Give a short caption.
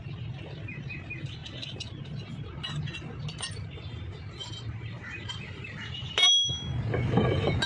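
Metal clinks and knocks of a socket wrench, bolts and hub cap as the hub cap is unbolted from a truck's wheel hub.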